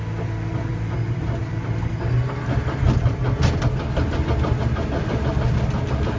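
Cat D5K2 dozer's diesel engine running, heard from the cab, picking up about two seconds in as the machine moves off on a forward pass, with a clatter of the steel tracks from then on.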